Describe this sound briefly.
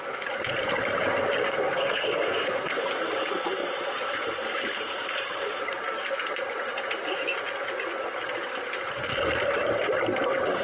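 Scuba regulator breathing heard underwater.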